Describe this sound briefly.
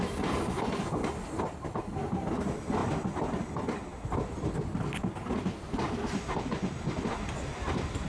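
Mainline electric multiple unit (MEMU) train running past.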